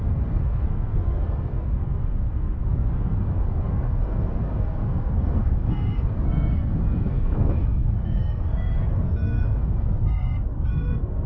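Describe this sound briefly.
Airflow rushing over the microphone in paragliding flight.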